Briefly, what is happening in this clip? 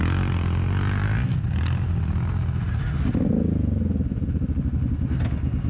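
Off-road vehicle engines running at low speed on a sand trail.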